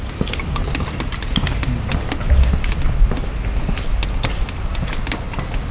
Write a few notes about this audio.
rainwater from a down pipe, the city, the country & me: june 1, 2012, 99 facets of rain